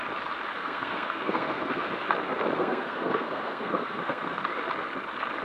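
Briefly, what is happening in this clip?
Wind rushing over the microphone of a camera on a moving bicycle, mixed with tyre noise from the dirt and gravel track.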